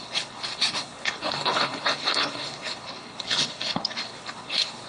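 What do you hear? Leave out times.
Small parts and hand tools being handled on a workbench: irregular sharp clicks and taps.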